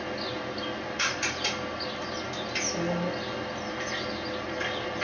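A hen's egg being cracked into a plastic jug: three sharp clicks close together about a second in, over a faint steady hum.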